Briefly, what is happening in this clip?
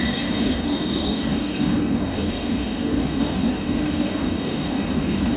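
Intermodal freight cars rolling across a stone arch viaduct.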